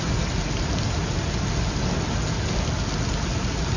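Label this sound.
thunderstorm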